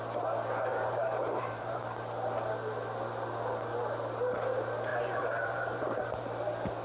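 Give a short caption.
Muffled, narrow-band radio voice chatter over a steady low hum, as on a 1960s mission communications loop, with no words clear.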